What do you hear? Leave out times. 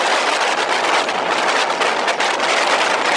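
Steady rush of wind and tyre noise from a moving vehicle at road speed, with faint clicks now and then.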